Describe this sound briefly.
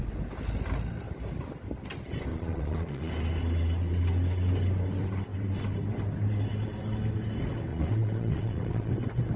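Electric streetcar San Jose Railroads #124 running on its track, heard from the motorman's platform.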